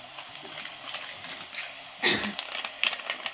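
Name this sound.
frying food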